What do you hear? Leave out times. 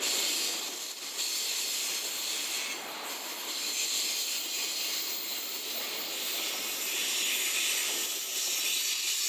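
Loaded container flatcars of a long freight train rolling past at close range.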